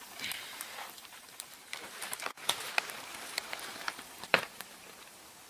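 Gloved hands scraping soil from a rusted field telephone and turning it over: scattered small crackles and clicks of crumbling dirt and grit, with one sharper click about three-quarters through.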